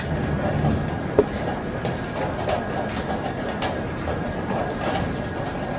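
Tournament-hall background noise from a blitz chess game, with irregular sharp clicks of chess pieces being set down and chess clocks being pressed. The sharpest click comes about one and a half seconds in.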